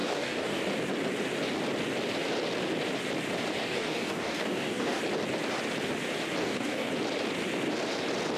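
Strong wind buffeting the microphone in a steady, loud rush, over storm-driven lake waves surging and breaking against a stone seawall.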